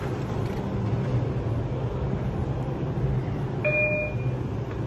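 R142A subway train standing at the platform, its equipment giving a steady low hum with a brief tone about four seconds in.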